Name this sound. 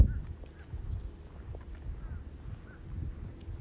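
wind noise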